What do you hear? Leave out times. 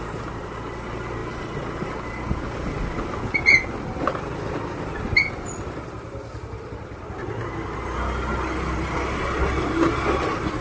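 Motorcycle engine running at low speed while riding.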